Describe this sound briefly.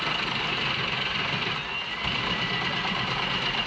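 JENZ HEM 593-R truck-mounted drum chipper running steadily under load as it chips poplar trunks fed in by its crane, with a few sharp knocks along the way.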